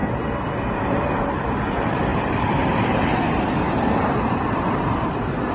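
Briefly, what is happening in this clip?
Airbus A320's twin turbofan engines heard as the airliner flies low overhead.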